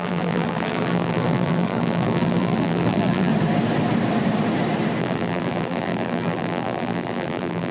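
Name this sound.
freight train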